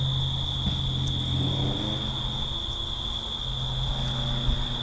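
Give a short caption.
Crickets chirping in a steady high-pitched chorus.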